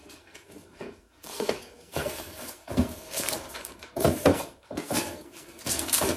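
Rustling and light knocks of wrapped gifts and packages being handled while packing a suitcase, in irregular short bursts.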